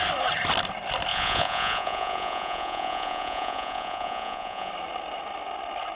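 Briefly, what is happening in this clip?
Onboard sound of a Team Associated B5M 2WD electric RC buggy racing: the Nosram Comet HD motor and drivetrain whining up and down in pitch with the throttle, with frequent sharp knocks from jumps, landings and bumps.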